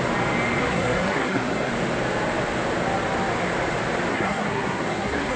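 Steady low rumbling noise of a busy MRT-3 rail station platform, railway and crowd noise blended together.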